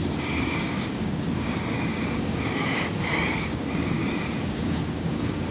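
Dry-erase marker squeaking faintly on a whiteboard as letters are written, a run of short strokes with small pauses between them.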